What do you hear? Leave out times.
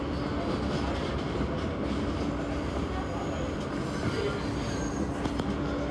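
New York subway train running on elevated track, heard from inside the car: a steady rumble and rattle of steel wheels on rail under a constant hum.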